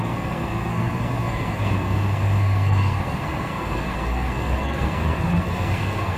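Box truck's engine running at low speed as the truck pulls slowly forward, a steady low drone that swells briefly about two seconds in. Heard through a closed window, so it is muffled.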